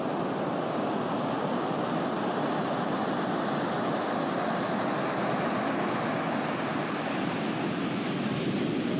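Ocean surf breaking and washing up a flat sand beach, a steady rushing wash that swells a little louder near the end as a bigger wave breaks.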